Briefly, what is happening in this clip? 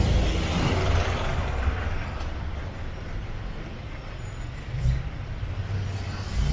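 Street traffic.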